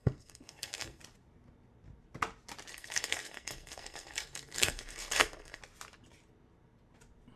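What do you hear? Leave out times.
Hand rustling and crinkling of trading-card packaging as a Topps Chrome Black box is opened: the cardboard lid and foam insert are handled, with irregular crinkles and small clicks.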